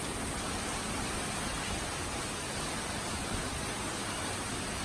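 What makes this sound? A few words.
rainstorm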